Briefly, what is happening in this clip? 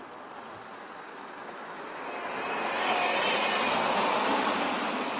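A vehicle passes on the road.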